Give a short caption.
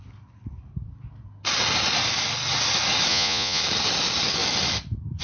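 An aerosol can of party string spraying in hissing spurts.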